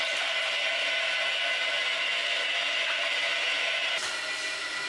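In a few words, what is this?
water tap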